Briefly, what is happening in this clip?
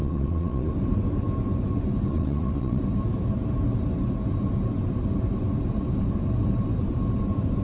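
Jet airliner cabin noise heard from a window seat beside the turbofan engine while the plane descends to land: a steady low rumble with a thin, steady whine above it.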